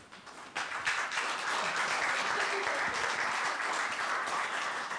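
Audience applauding: a few scattered claps, then full applause from about half a second in, fading out near the end.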